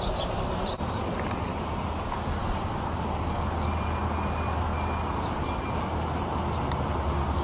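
Outdoor ambience: a steady low rumble with a few faint bird chirps, and a single sharp click about seven seconds in.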